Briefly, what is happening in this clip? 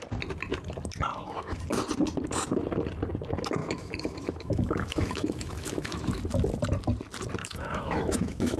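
Close-miked eating sounds: a person chewing and smacking big spoonfuls of soft strawberry cake soaked in condensed milk and milk, with a continuous, irregular stream of mouth clicks and chews.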